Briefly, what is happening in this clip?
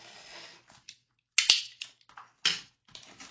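Plastic shrink wrap being slit and torn off a sealed trading-card box.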